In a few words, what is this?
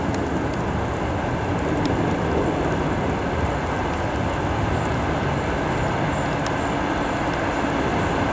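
freight train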